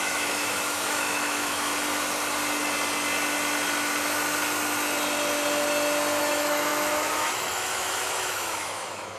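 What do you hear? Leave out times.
Festool HK85 track saw fitted with a Festool groove cutter block, running at a steady pitch while it cuts a dado through plywood.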